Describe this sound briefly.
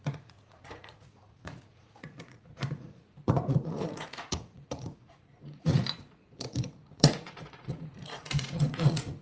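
Loose plastic Lego bricks clicking and clattering against each other and a wooden tabletop as pieces are picked out and snapped together.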